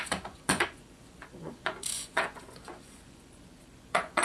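About six sharp clicks and clatters of a small screwdriver and the plastic pistol grip of an airsoft rifle being handled and set down on a wooden tabletop, with a brief scrape about two seconds in.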